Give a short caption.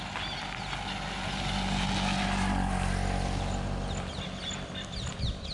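Auto-rickshaw engine coming closer and passing by.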